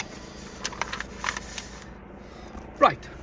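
Helicopter circling overhead, a low steady drone heard from inside a parked car's cabin, with light scattered clicks and rustles.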